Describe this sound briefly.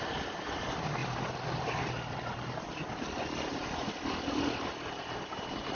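Road vehicle in motion: steady engine hum and road noise, the low hum swelling and easing now and then.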